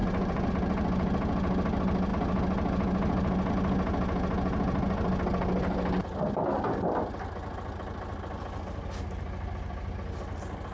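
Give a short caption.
Ford 555 backhoe loader's engine idling steadily.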